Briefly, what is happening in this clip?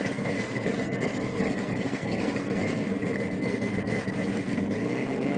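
A car engine running loudly and steadily.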